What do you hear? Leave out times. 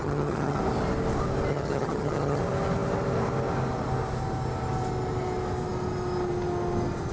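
The cabin of a Karosa B961 articulated diesel city bus under way. The drivetrain whine rises in pitch as the bus gathers speed and holds steady.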